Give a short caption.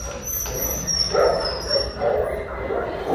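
Miniature poodle puppy whining in short, repeated calls.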